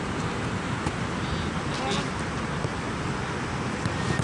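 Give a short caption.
Steady outdoor background noise with a few sharp knocks.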